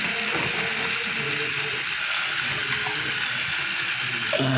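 Steady background hiss, with a few faint clicks and knocks of plastic toy cars being handled and set into a cardboard box. A man's voice begins counting near the end.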